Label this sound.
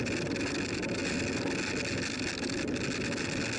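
wind noise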